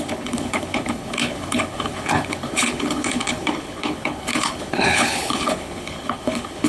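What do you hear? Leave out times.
Irregular light clicks and taps as banana-plug test leads and a resistor are handled and pushed into the sockets of a plastic circuit test board, with a few louder knocks among them.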